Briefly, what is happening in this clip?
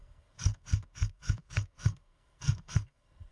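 Airsoft rifle firing single shots close by.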